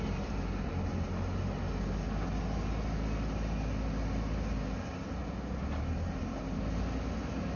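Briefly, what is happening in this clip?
Hyundai crawler excavator's diesel engine running steadily under load as it works the hillside, with a steady mechanical hum over the engine.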